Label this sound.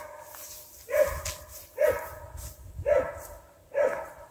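dog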